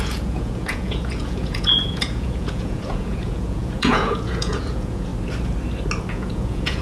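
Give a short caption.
Metal fork clicking and scraping against a small bowl of collard greens, with faint chewing.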